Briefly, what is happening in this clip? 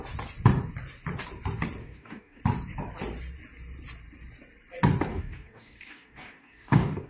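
Basketball bouncing on a concrete court: a handful of hard thumps at uneven intervals, with players' footsteps and shuffling between them.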